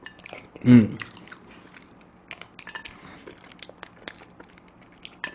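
Close-miked chewing of spicy chicken feet: many short crunches and clicks of skin, cartilage and small bones, a foot whose bones are too thick to chew through. A brief vocal sound about half a second in.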